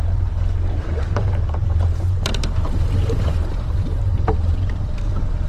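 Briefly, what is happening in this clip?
Outboard motor running steadily at low speed as a low drone, with water rushing along the hull.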